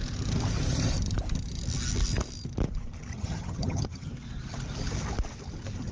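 Low rumbling wind noise on the microphone aboard a small boat on open water, broken by a few sharp knocks.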